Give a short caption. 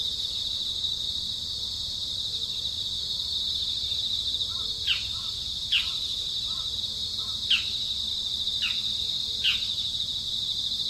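Outdoor ambience of a steady high insect drone and bird calls.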